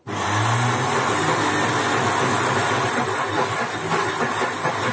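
Electric mixer-grinder grinding soaked moth dal into batter: loud, steady motor and blade noise that starts about a quarter of a second in.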